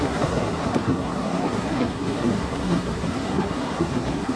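Steam-hauled passenger train rolling along the track, heard from a carriage: a steady rumbling rattle of the carriage wheels with a sharp click about once a second.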